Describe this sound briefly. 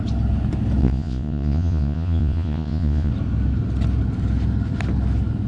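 Outboard motor idling on a small fishing boat: a steady low hum with a slow pulsing.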